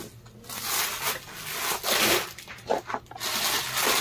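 Rustling of georgette suit fabric being gathered and folded away, mixed with the crinkle of plastic-wrapped suit packets being handled. It comes in uneven swells, loudest about two seconds in and again near the end.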